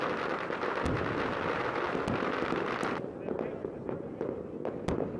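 Fireworks going off: a dense crackle of many small explosions punctuated by sharp bangs. The crackle cuts off suddenly about three seconds in, leaving scattered pops and bangs.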